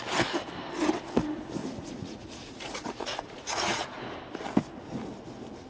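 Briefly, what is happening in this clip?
Goalie leg pads sliding and scraping on ice as a goaltender knee-shuffles side to side in the butterfly.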